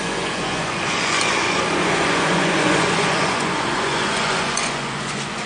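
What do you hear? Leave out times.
A person eating a bowl of chicken curry with rice cake, chewing and crunching, over a steady background hum. A few sharp clinks cut through.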